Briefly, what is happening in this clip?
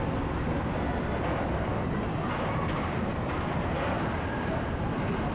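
Indoor amusement-park din: a steady wash of crowd noise over a low machinery rumble.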